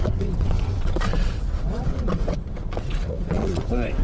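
Handling at an open car door and a cardboard box on the back seat: scattered knocks and clicks, with a heavier thump about a second in.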